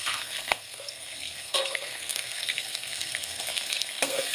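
Sliced onions sizzling in hot oil and ghee in a metal kadai as they begin to sauté, a steady hiss with a few sharp clicks.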